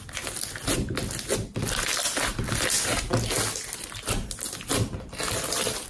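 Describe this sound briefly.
Glittery slime squished and pressed by hand, giving a dense run of sticky crackles and small pops.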